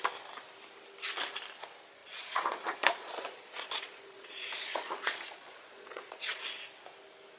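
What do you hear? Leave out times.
Pages of a photobook album being turned by hand.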